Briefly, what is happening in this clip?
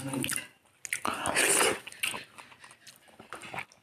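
A person chewing and biting food close to the microphone.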